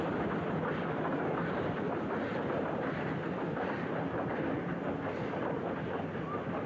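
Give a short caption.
A CC-50 Mallet steam locomotive working hard past with a passenger train: fast, dense exhaust chuffing.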